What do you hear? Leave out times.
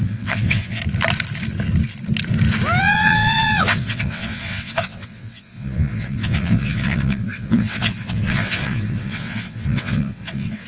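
Wind and water spray buffeting an action camera's microphone at speed on a banana boat ride: a steady, muffled low rush with scattered splashes of water.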